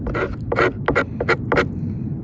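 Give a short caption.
Hands pulling apart boiled meat on a wooden cutting board, with scraping and rubbing.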